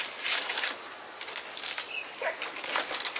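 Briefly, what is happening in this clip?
Steady high drone of insects, with scattered rustles and knocks of palm leaves and bamboo poles being handled on a bamboo roof frame during thatching.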